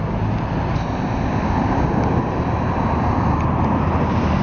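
Steady road traffic close by: car engines running with a continuous rumble and road noise.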